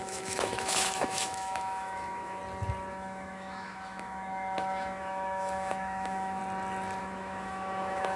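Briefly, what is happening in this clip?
Dry leaves rustling and crackling as a dog shifts and rolls on them while being petted, with low thumps from handling close to the microphone. A steady droning hum runs underneath.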